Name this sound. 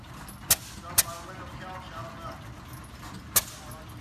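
engine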